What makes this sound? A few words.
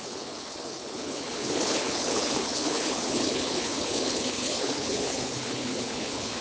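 hose water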